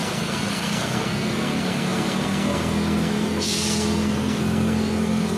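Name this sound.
engine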